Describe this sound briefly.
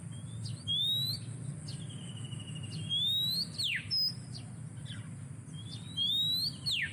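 Oriental magpie-robin calling.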